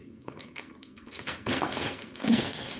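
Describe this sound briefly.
Crinkling and rustling as something is handled, in two spells.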